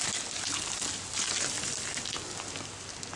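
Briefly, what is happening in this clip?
Foam-bead slime being squeezed and pressed by hand: the foam balls crackle and crunch in a dense run of small irregular clicks.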